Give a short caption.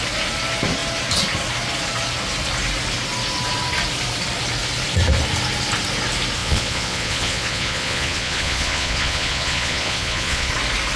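Chicken pieces frying in hot oil in a frying pan, a steady sizzle, with a few metal clinks of kitchenware.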